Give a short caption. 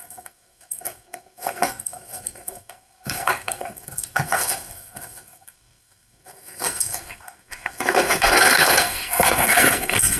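A dog biting and chewing a tube-shaped roller, making irregular noisy bursts of gnawing and scuffling.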